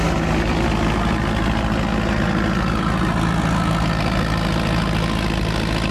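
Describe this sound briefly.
Haramba thresher running with its driving engine at a steady speed: a continuous, even machine hum with a steady low drone.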